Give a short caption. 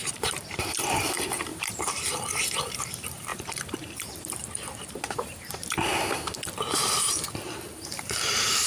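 Close-up chewing and crunching of spicy pork belly with rice eaten by hand: wet mouth clicks and smacks.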